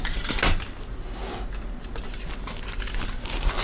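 Metal telescoping light stand being handled: scattered clicks and rattles of its sections and locking clamps, with a sharp click about half a second in and another near the end.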